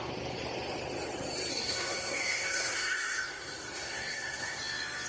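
Table saw, its blade tilted to 30 degrees, running steadily as it cuts a bevel along a narrow strip of wood, the motor's hum under the cutting noise.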